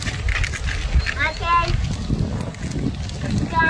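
Two short, high-pitched wordless vocal calls, one about midway and one right at the end, over a steady low rumble.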